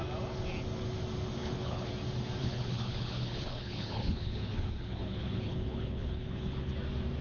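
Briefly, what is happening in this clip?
Road noise from inside a moving vehicle: a steady low engine and tyre rumble with a constant hum running through it.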